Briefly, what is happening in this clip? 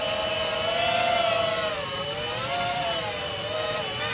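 Small FPV quadcopter's motors and propellers whining as it hovers in altitude and position hold, the pitch swelling and dipping several times as the flight controller corrects.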